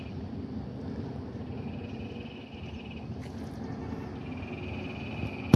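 A calling animal's high, pulsing trill, repeated in phrases of about a second each, over a steady low rumble. A single sharp click near the end is the loudest sound.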